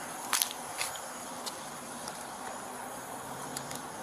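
Low steady hum of a car engine idling, with a few light clicks and rustles from items being handled, the sharpest about half a second in and another at one second.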